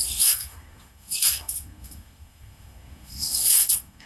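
Steel grooming scissors snipping the hair on a dog's face: a few short, crisp metallic snips, one near the start, one about one and a half seconds in, and one near the end.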